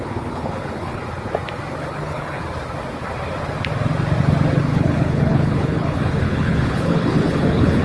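Street traffic: a motor vehicle's engine running close by, growing louder about three and a half seconds in and easing off near the end, with two sharp clicks.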